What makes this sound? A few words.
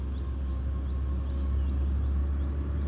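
bird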